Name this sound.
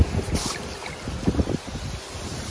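wind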